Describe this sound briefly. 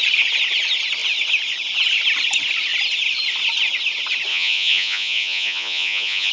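Many chicks peeping together.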